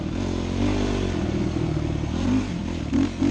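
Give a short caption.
Dirt bike engine being ridden hard, its pitch rising and falling with the throttle the whole time, with knocks and rattles from the bike crossing a rough dirt trail.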